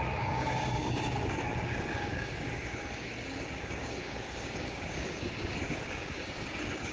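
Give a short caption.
Freight train running through.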